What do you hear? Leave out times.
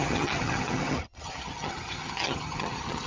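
JCB 3DX backhoe loader's diesel engine running steadily.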